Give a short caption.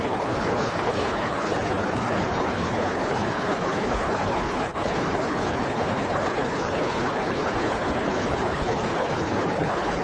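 A river rushing steadily, an even, unbroken noise of flowing water.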